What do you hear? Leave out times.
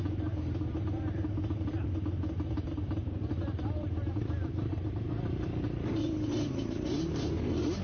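Yamaha Banshee two-stroke parallel-twin engine running at a fairly steady pitch under way.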